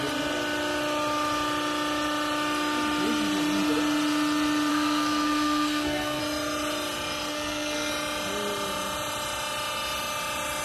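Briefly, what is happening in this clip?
Vertical hydraulic clothes baler running: its motor and hydraulic pump give a steady hum with a clear constant pitch.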